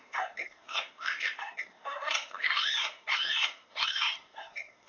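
Indian ringneck parakeet chattering its talk-like gibberish: a quick string of short, squeaky chirps that swoop up and back down in pitch, several to the second.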